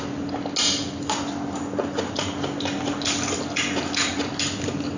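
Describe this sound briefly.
Small, scattered clicks and taps of someone eating fried fish and festival by hand from a plate. A steady low hum runs underneath.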